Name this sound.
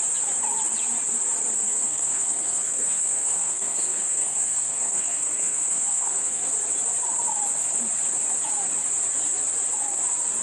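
insects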